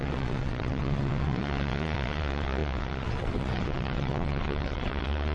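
Car driving on a rough dirt track: a steady low engine and tyre rumble, with wind buffeting the microphone through the open side window. A single knock about four seconds in.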